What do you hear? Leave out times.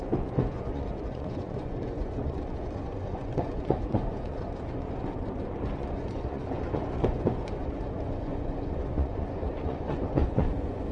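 Double-stack container freight train rolling past: a steady rumble of wagons and wheels.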